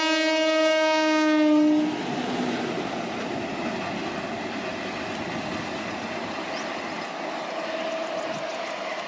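Indian Railways WAP-7 electric locomotive sounding its air horn in one long blast of about two seconds, its pitch sagging slightly as it ends. The steady rumble of the locomotive running on the rails follows.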